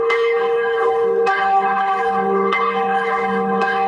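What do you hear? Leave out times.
Swinging bronze church bell on a retrograde (counterbalanced) mounting, swung by hand.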